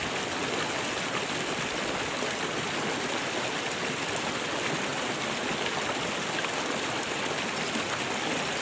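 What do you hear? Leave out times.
Creek water rushing steadily over and around rocks, an even, unbroken rush.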